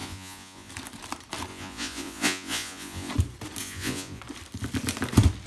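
Cardboard box being torn open by hand, with the newspaper packing inside crumpling and rustling: a dense run of irregular crackles and rips.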